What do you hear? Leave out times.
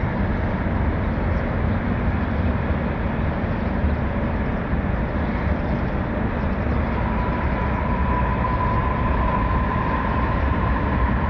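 Steady low rumble of distant vehicles.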